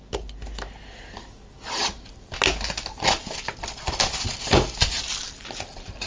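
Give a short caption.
Clear plastic shrink-wrap being torn and crinkled off a trading-card box: an uneven run of crackles and rustles with a few sharper snaps.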